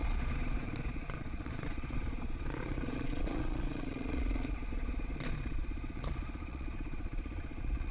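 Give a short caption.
Dirt bike engine running under the rider.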